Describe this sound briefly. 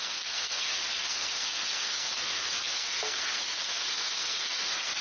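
Heavy rain pouring onto a paved road and brick sidewalk: a dense, even hiss of drops on wet pavement that holds steady throughout.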